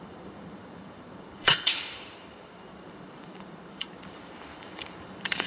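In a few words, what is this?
air rifle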